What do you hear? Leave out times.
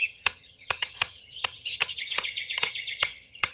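Birds chirping.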